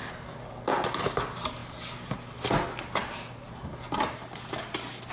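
Small cardboard mug box being opened and handled by hand: a few sharp taps and knocks, the loudest about half a second in, with soft rustling of the packaging between them.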